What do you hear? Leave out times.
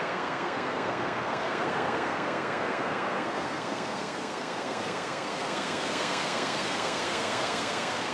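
Ocean surf washing steadily on the shore, swelling and easing as waves break.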